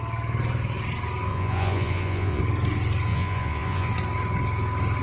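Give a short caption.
A four-wheel-drive vehicle's engine running steadily as it drives over a rough field, likely in four-wheel low, with scattered knocks and rattles from the bumpy ground.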